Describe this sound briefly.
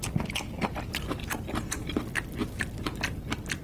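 A person chewing crunchy food close to the microphone: a quick, irregular run of sharp crunches and clicks.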